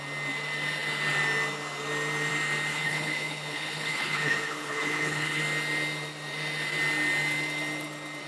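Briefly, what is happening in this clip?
Sanitaire upright vacuum cleaner running on carpet.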